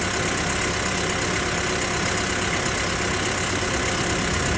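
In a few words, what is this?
engine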